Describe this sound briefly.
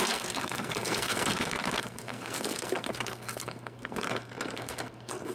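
Disposable aluminium foil pan crinkling and potting soil rustling as it is handled and poured into the pan.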